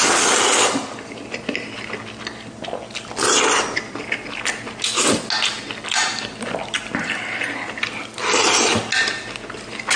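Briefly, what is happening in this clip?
Noodles being slurped in loud, long sucks several times, with close-up chewing and small clicks in between.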